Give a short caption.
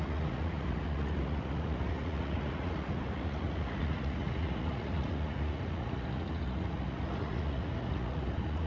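Steady low drone of a boat engine, with a constant hum under a haze of wind and water noise.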